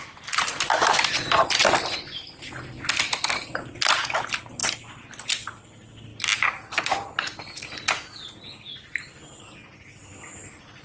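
A freshly caught fish thrashing on grass and in a plastic basin of water: irregular bursts of wet slapping and rustling, in three clusters with short pauses between.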